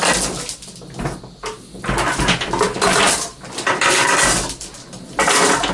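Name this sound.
marbles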